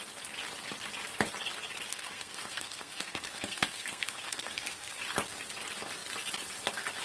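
Squid pieces frying in hot oil in a frying pan, a steady sizzle, with three sharp clicks as metal tongs knock against the pan while turning the pieces.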